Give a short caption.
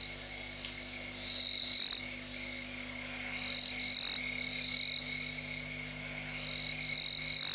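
Frogs calling at a waterhole at night.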